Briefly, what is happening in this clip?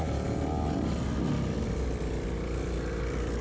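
Small two-stroke mini dirt bike engine running under the rider, with wind noise on the microphone.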